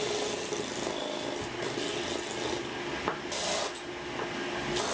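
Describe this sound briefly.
Belt-driven disc sander running while a piece of wood is pressed against its spinning abrasive disc, giving a steady rasping grind over the machine's hum. The grind eases briefly a few times as the wood is shifted on the disc.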